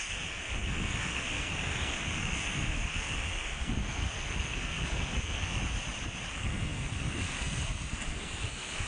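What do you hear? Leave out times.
Typhoon wind buffeting the microphone in gusts over the steady rush of storm-driven waves on a rough sea.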